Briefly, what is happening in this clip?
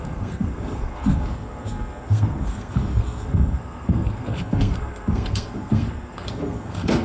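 Irregular small clicks, taps and soft knocks of hands and tools working on a cassette deck's mechanism.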